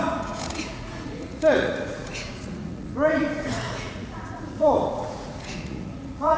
Bradfield, Reading, West Berkshire, UK - Karate Grading Ambient
X-Y ambient recording of those undertaking their Karate gradings at Bradfield College. This section was recorded during the set-piece 'katas' following the instruction of the teacher or 'Sensei'. Recorded using the onboard microphones of the Tascam DR-05.